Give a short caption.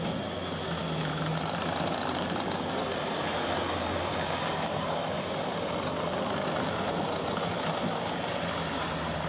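Bobcat T650 compact track loader's diesel engine running steadily while the machine raises its bucket and drives about, with scattered clanks from the tracks and loader arms.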